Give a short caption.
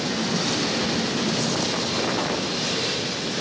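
Bombardier TRAXX E.494 electric locomotive passing through at speed with a long container freight train.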